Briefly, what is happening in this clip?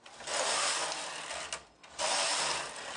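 Carriage of a Studio 860 mid-gauge knitting machine pushed back and forth across the needle bed, knitting four rows.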